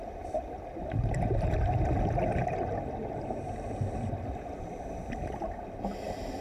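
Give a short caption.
Scuba regulator breathing heard underwater.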